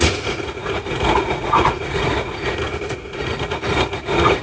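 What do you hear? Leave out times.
White ceramic pestle grinding coarse red madder pigment granules against the inside of a ceramic mortar: a continuous gritty scraping and rubbing as the pigment is crushed fine.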